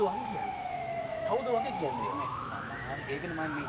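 A wailing siren, its pitch sliding slowly down, rising again about halfway through and falling once more near the end, with men talking under it.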